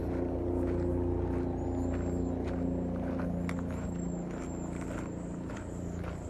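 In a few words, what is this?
engine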